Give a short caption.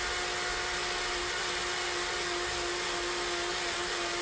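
Sunhouse countertop blender running steadily at full speed, its motor giving a steady whine over a whirring hiss as it grinds a thick fruit-and-nut smoothie. It is run long so the hard almonds and walnuts are ground smooth.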